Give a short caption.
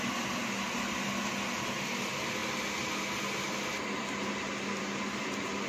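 Diced red onions sizzling in oil in a non-stick frying pan as they are stirred, over a steady machine hum like a kitchen fan.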